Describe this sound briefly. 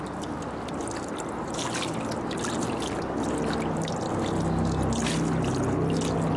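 Muddy water sloshing and trickling as a hand stirs fine slimes concentrate in a large gold pan, with small splashes.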